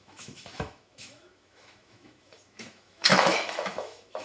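Light clicks and knocks of wooden toy train track pieces and plastic track supports being handled and fitted together, then a loud burst of noise about three seconds in that lasts about a second.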